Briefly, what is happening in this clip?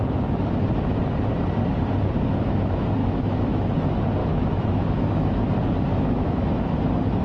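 Cabin noise inside a Rimac Nevera R electric hypercar accelerating flat out from about 290 to over 430 km/h.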